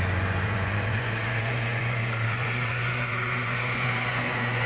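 UAZ off-road vehicle's engine running steadily under load as it drives out of a mud pit, with a rushing hiss over the low engine note.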